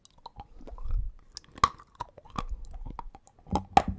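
Close-miked chewing of a spoonful of white chalky paste: wet clicks and crackles, a sharp crunch a little under two seconds in, and denser crunching near the end.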